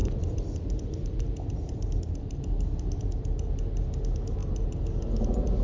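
Low, steady droning rumble with a rapid, faint high ticking running over it, several ticks a second; a short falling whoosh sounds right at the start.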